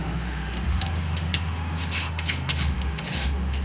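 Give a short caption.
Knife scraping the soft flesh out of a halved young coconut.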